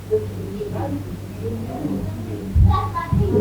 Soundscapes > Indoors
AMBHome Muffled Murmurs Through The Wall With Footsteps In an Apartment DASL SHORT
Next-door neighbors through the wall have a celebration with conversation and kids running around. Short Version. Recorded on Zoom M4 internal XY and was processed in iZotope RX.
Apartment, Murmurs, RoomTone, Ambiance, Muffled, Footsteps